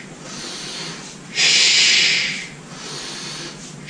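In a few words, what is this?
breathing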